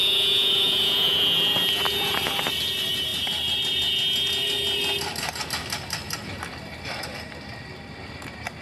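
A vehicle horn held in one steady blast for about five and a half seconds, starting just after the beginning and cutting off suddenly. Street traffic noise follows, with a few sharp knocks.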